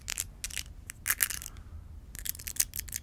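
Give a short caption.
Long false fingernails tapping and clicking against each other close to the microphone.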